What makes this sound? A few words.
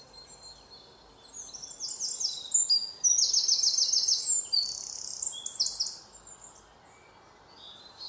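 bird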